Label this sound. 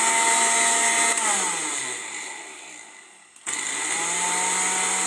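blender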